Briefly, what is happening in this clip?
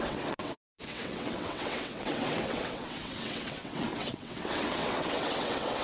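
Snowboard edges scraping and sliding over groomed snow while riding, with wind rushing over the microphone, swelling and easing with each turn.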